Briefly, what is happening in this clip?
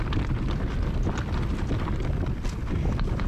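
Mountain bike rolling fast down a rocky singletrack: tyres crunching and clattering over loose stones, with a constant run of rattling knocks from the bike. Steady wind rumble on the microphone underneath.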